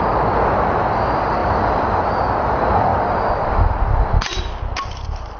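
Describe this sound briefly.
Steady rushing outdoor background.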